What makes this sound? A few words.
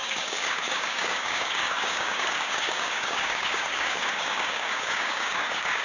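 applause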